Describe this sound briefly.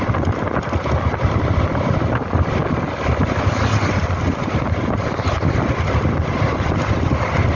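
Motor scooter riding along a street in traffic: steady engine and road noise with wind buffeting the microphone.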